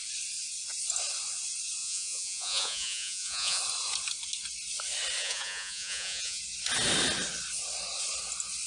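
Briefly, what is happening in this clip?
Steady hiss of a recording microphone's background noise.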